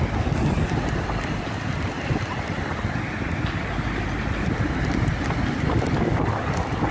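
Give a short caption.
Storm wind buffeting the microphone: a rough, fluttering rumble that rises and falls with the gusts.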